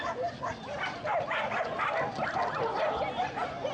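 A dog barking and yapping rapidly and repeatedly, in quick excited bursts with no pause, as during an agility run.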